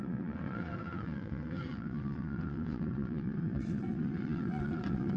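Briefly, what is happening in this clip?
Traxxas TRX-4 RC crawler's electric motor and gears whining, the pitch rising and falling with the throttle as it crawls through snow, over a steady low rumble, with scattered clicks and knocks.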